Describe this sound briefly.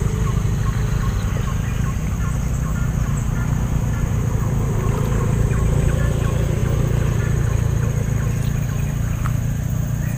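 Tropical riverside forest ambience: a steady high insect drone, with a bird calling in runs of short repeated notes, and a low rumble underneath.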